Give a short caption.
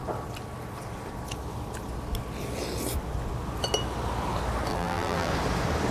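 Light clinks and taps of spoons and bowls at a shabu-shabu table.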